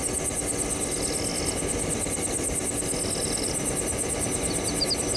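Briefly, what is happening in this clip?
Night insect chorus.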